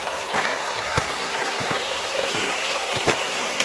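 Small shallow stream rushing and trickling over stones, with a few light knocks of footsteps on the rocky path.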